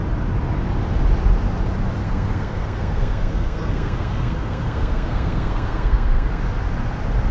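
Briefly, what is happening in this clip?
Steady low road rumble of a car driving on snow-covered streets, heard from inside the car: engine and tyre noise with light traffic around it.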